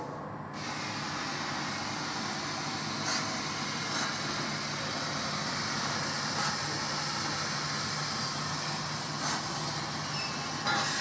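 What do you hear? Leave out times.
Start-2A CNC plasma cutter cutting 3 mm mild steel plate.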